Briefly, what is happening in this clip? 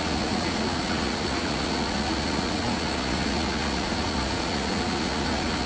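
A steady, unchanging machine-like hum and hiss with a thin high whine running through it, like a motor or engine idling.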